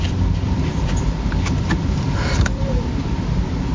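Steady low background rumble with a faint hum and a few small clicks.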